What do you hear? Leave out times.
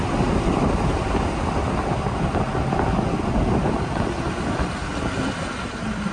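2016 Ford F-550's 6.7-litre Power Stroke V8 turbo-diesel heard from inside the cab on a drive, with road noise underneath.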